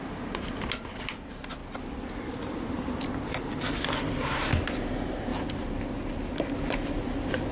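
Sharp plastic clicks and knocks from a Lenovo ThinkPad T420 laptop being handled, its lid opened and the power button pressed, with a low thump about five seconds in.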